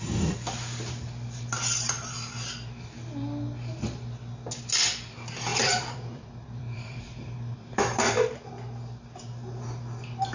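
A spoon stirs and scrapes in a stainless steel saucepan of just-boiled milk. A few sharp metal knocks and clinks follow about four and a half, five and a half and seven and a half seconds in as the pan is lifted off the gas stove's burner grate. A steady low hum runs underneath.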